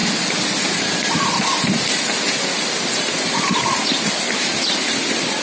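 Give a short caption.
The hummer of a Bugis pitu-pitu singing kite droning.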